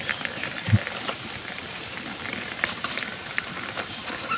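Food simmering over an open wood fire: a faint steady hiss with scattered small crackles and pops, and a soft knock about a second in.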